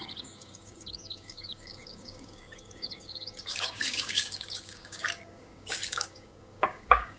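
Water poured from a jug into a pot of raw green olives: faint drips and plinks at first, then a soft splashing stream about three seconds in, and two small knocks near the end.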